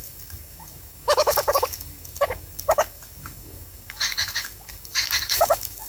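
Southern red-billed hornbill clucking: a quick run of about eight nasal notes, then single clucks and another short run near the end, with scratchy rustling in between.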